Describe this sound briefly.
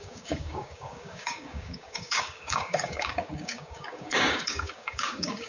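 German Shepherd chewing and crunching on a bone, an irregular run of sharp crunches with a few much louder cracks.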